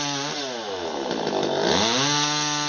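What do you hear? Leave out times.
Two-stroke top-handle chainsaw running steadily.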